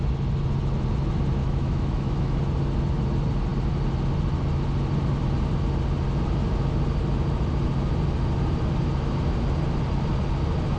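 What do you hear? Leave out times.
Helicopter running steadily: a constant low drone with a strong hum and no change in pitch or level.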